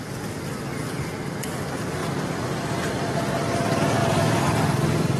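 Low engine rumble of a passing motor vehicle, growing louder from about halfway through, with a faint click near the start.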